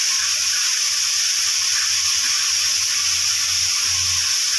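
Steady hiss of food cooking in a pan on the stove, with a faint low hum underneath.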